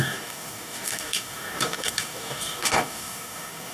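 About six light, sharp clicks of a small plastic paint pot being handled and opened, quick and irregular.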